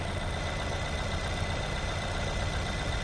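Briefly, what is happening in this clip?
Seat Ateca's 1.5 EcoTSI four-cylinder turbo petrol engine idling steadily, heard with the bonnet open, with a thin steady high whine over the engine note.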